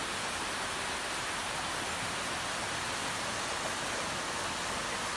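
Steady rushing of fast water from a swollen, muddy mountain river in flood, with a waterfall across the canyon.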